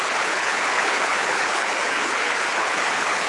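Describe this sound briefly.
Concert hall audience applauding: a brief hush, a few single claps.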